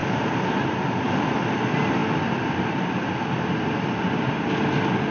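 Indian Railways electric locomotive moving slowly past at close range, running with a steady, continuous mechanical rumble and hum.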